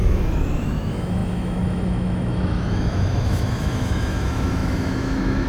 Sound effects > Other
Deep Space Resonance
A deep, low-frequency drone with sub-bass resonance, evoking the hum of a massive spaceship engine or the ominous presence of unknown cosmic forces. Perfect for sci-fi atmospheres, space exploration, or suspenseful futuristic settings. Effects recorded from the field. Recording gear-Tascam Portacapture x8 and Microphone - RØDE NTG5 Native Instruments Kontakt 8 REAPER DAW - audio processing
ambient, dark, drone, energy, sci-fi, spaceship, sub-bass, tension